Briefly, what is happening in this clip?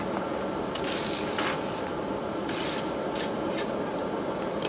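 Coal forge fire burning, with scattered sharp pops and ticks from the coal over a steady blower whir.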